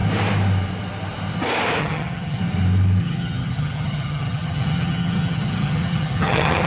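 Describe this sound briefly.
Infiniti QX80's 5.6-litre V8 idling with a deep, steady exhaust drone through its reworked exhaust. The drone swells in loudness a few times, and a few short rushes of hiss pass over it.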